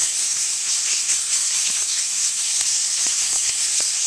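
Chicken stir-frying in oil in a very hot wok, a loud steady sizzle with frequent small crackles throughout.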